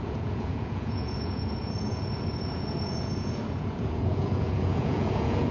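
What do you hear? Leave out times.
Inside a NABI 40-SFW transit bus from the rear seats: its Cummins ISL9 diesel engine running, with the radiator fan on, as a steady low drone.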